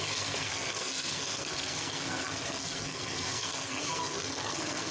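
Chicken karahi sizzling in oil in a wok as it is stirred with a wooden spatula: a faint, steady frying hiss from the bhuna stage, when the masala is fried down on medium heat until the oil separates.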